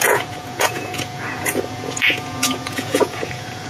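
Young puppy suckling at a feeding-bottle nipple: a few faint, short wet smacks and sucking clicks at uneven intervals, the loudest about two seconds in.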